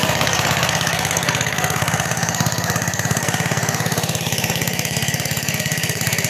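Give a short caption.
Engine of a 1960s Essick tandem road roller running steadily under way, a loud, even, rapid-firing chug.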